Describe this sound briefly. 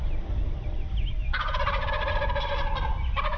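Wild turkey tom (longbeard) gobbling repeatedly.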